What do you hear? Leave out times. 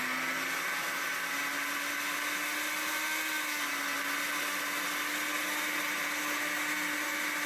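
Ninja Chef countertop blender running its flour/mill program, grinding dry rolled oats into fine flour.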